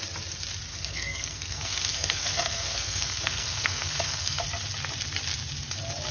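Chopped onion, ginger and garlic sizzling as they dry-roast in a frying pan, turned with a spatula that scrapes and taps against the pan. The hiss grows louder about one and a half seconds in.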